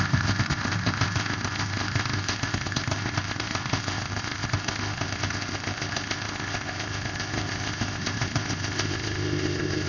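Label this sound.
ATV engine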